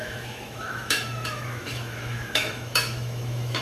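Long metal spatula scraping and clinking against a flat frying pan while stirring dried red chillies frying in oil, with four sharp clicks over a steady low hum.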